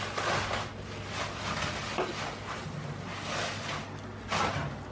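Kitchen knife cutting through raw lamb ribs on a plastic cutting board: slicing and scraping, with a sharp tap about two seconds in.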